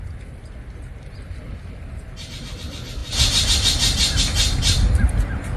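Wind rumbling on the microphone, growing much stronger about three seconds in. A rapid, evenly pulsing high buzz starts just before and runs through the louder part.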